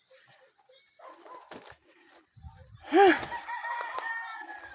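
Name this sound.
bird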